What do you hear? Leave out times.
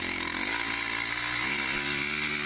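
2004 Polaris Predator 500 quad's single-cylinder four-stroke engine running under riding load, revving up and dropping back repeatedly with the throttle.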